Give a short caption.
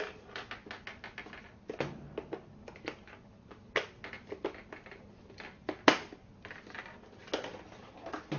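Irregular plastic clicks and knocks from a toy tabletop pinball machine being handled, tilted and set back down.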